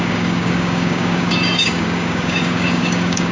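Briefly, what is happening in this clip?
An engine idling with a steady low hum. A handful of short metallic clinks come and go as the lug wrench and wheel nuts are handled on a truck wheel during a tyre change.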